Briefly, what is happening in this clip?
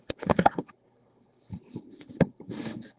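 A quick run of sharp clicks and taps from small hand tools and component leads working against a metal radio chassis.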